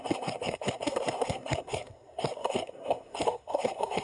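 Airsoft rifles firing rapid bursts, a fast clatter of shots at about eight or nine a second, with a brief pause about two seconds in.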